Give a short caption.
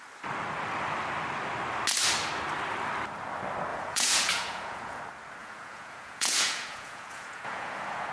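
Air Venturi Avenger .25 caliber regulated PCP air rifle firing JSB Exact pellets.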